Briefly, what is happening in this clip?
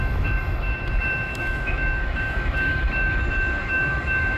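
Distant Metra commuter train approaching, a low steady rumble. Steady high-pitched tones sound over it throughout.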